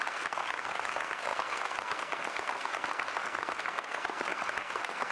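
Audience applauding, a dense steady clapping that holds at full strength throughout.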